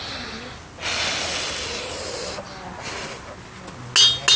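A breathy rush of air for about a second and a half, then near the end two sharp metallic clinks: a long metal poker knocking against the kettle barbecue grill while stirring the charcoal.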